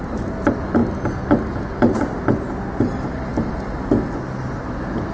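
Irregular short knocks and clunks, about ten in all, from a 2010 Ford Ranger's two-piece driveshaft being worked by hand at its centre joint. The knocking comes from play at the centre of the shaft, even though the centre nut is still done up. A steady low hum runs underneath.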